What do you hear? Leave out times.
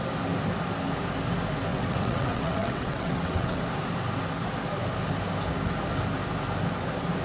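Steady background hum and hiss, with no distinct sound standing out.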